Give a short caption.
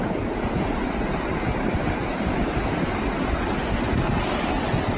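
Surf on a sandy beach.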